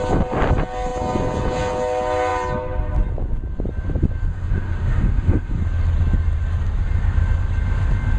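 Air horn of a BNSF GE C44-9W (Dash 9) lead locomotive sounding one long chord for about three seconds, then the approaching freight train's low rumble with wind gusting on the microphone.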